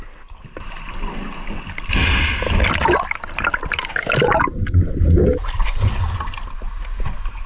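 Sea water splashing, gurgling and streaming off a diver as he climbs out of the sea up a boat's boarding ladder, with a few sharp knocks partway through.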